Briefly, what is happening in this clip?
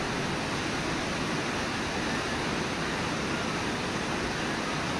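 Steady rush of river whitewater tumbling around the bear, an even noise with no breaks or distinct splashes.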